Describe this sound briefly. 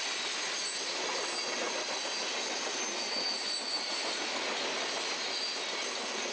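Freight locomotive horn sounding a chord.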